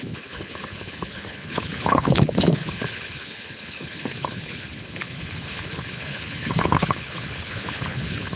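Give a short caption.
Chromag Rootdown steel hardtail mountain bike rolling down a dirt singletrack: steady tyre and wind hiss, with short bursts of clattering and rattling as the bike goes over bumps, several times.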